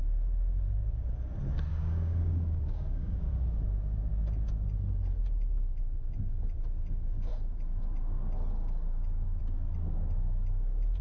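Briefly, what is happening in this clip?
A 2015 Nissan NT400 Cabstar's diesel engine, heard from inside the cab, pulling away and accelerating. The engine note rises and drops several times as it goes up through the gears.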